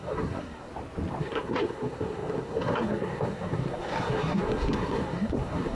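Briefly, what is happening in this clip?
Wind and water noise aboard a small sailboat under sail, with scattered light knocks and clicks.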